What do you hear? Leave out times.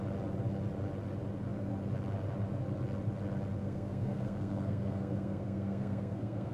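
Steady machine hum that holds one low pitch, even throughout, like an engine running at idle.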